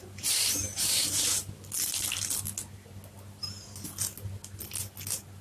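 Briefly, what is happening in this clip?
Metal spoon scooping potato masala out of a glass bowl and pressing it into capsicum halves on a plate: a series of short scraping, crunching strokes.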